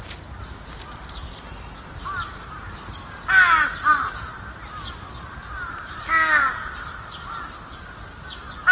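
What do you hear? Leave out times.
Crows cawing.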